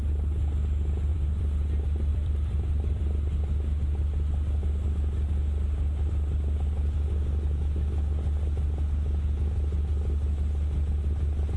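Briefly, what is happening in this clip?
Cessna 172's piston engine and propeller running steadily while taxiing, heard from inside the cockpit as a deep, even drone.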